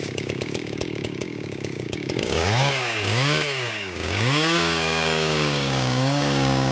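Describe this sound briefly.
Gasoline chainsaw at full throttle.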